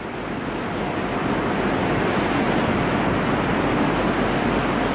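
Steady, even hiss of background noise with no speech, growing slightly louder over the first couple of seconds.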